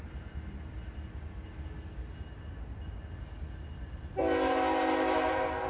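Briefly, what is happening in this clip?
Railroad crossing warning bell ringing rapidly as the gate arm lowers.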